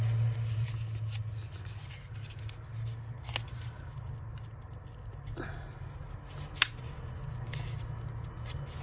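Fingers working clip-on earrings loose from a piece of cardboard: scraping, rubbing and small clicks of metal clips against card, with two sharper snaps, the louder one near the end.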